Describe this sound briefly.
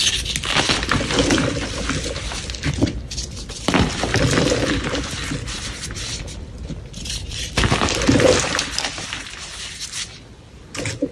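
Dyed, dusty pasted blocks of gym chalk being crushed: dense crumbly crackling in bursts, broken by short pauses.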